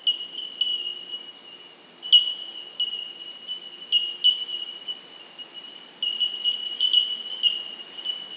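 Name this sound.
insect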